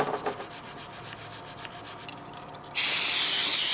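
Wire brush scrubbing the lead-filled seam of a cast-iron flywheel and crankshaft in quick strokes that fade away over the first two seconds. About three seconds in, an aerosol spray can starts to hiss steadily, louder than the brushing.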